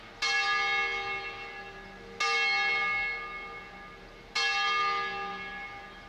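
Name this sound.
church bell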